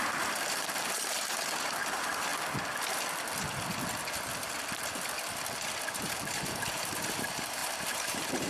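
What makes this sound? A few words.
motor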